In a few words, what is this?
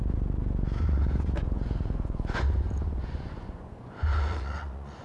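breathing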